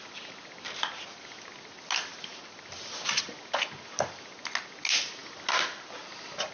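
Clear acrylic stamp block tapped and pressed down onto a paper card on a hard work surface: a run of light clicks and knocks, the two loudest a little past the middle.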